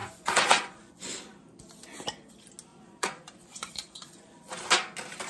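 Disposable aluminium foil loaf pans crinkling and clattering as they are handled and set down, in several short bursts.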